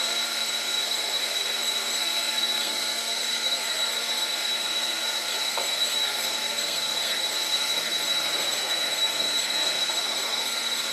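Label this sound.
electric motor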